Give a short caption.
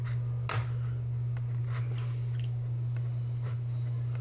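A steady low hum with no speech over it, broken by a few sharp clicks.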